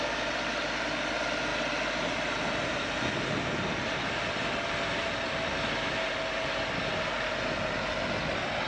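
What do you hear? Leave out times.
Heavy farm machinery engines running steadily: first a low, steady drone.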